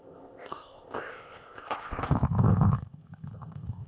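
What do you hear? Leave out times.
Water heard through a submerged camera: a muffled low rumble with gurgling from the sea surging over the bottom in heavy swell.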